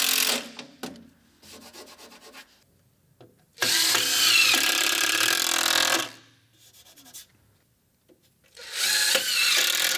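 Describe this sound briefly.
A power drill driving self-drilling fibre cement screws straight through fibre cement sheet into steel and timber studs, the screw drilling and countersinking itself without a pilot hole.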